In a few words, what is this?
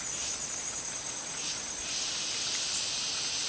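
insects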